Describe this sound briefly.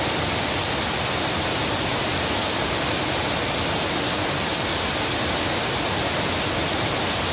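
Heavy rain falling steadily onto wet, puddled paving: a dense, even hiss of drops splashing on the ground.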